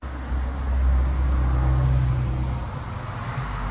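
A car driving by on the road: a low engine hum with tyre noise, strongest in the first few seconds and easing off near the end.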